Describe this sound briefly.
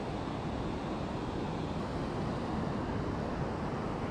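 Steady rush of ocean surf breaking on the beach, mixed with wind noise on the microphone.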